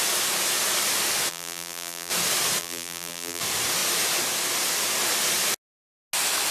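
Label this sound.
waterfall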